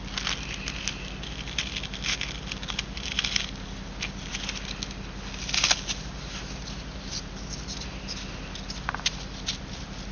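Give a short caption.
Cuttlefish-bone casting mould being worked and broken apart by fingers.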